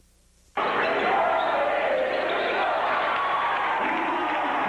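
Basketball game sound: a basketball bouncing on a hardwood court amid steady crowd noise and voices in the gym. It cuts out almost to silence for about half a second near the start, then comes back.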